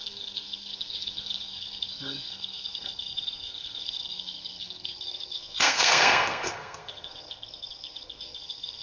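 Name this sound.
rifle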